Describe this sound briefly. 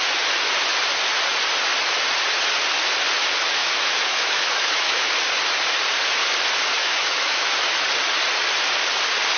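Hailstorm pelting down in a dense, steady roar of hiss.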